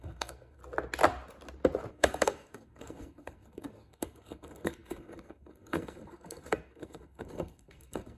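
Cardboard advent calendar door being torn open and a foil-wrapped chocolate picked out from behind it: an irregular run of sharp crackles, rips and clicks.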